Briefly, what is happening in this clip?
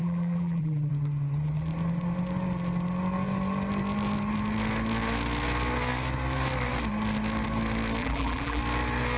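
Racing kit car's engine heard onboard at full race pace.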